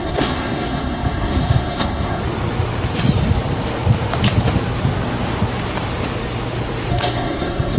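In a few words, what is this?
cricket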